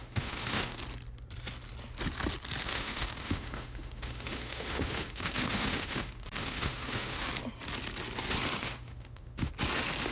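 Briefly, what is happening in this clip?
Clear plastic packaging crinkling and rustling in bursts as a new backpack is pulled out of its wrapping, with a few short pauses.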